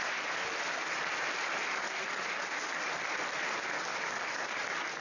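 Audience applause, steady dense clapping from a full hall, with the performers on stage clapping along.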